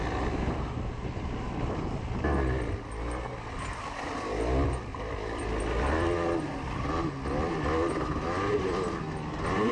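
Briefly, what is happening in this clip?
Yamaha TDR 125's two-stroke single-cylinder engine revving up and down over and over as the motorcycle is ridden over slippery ground. A steady low wind rumble sits on the microphone underneath.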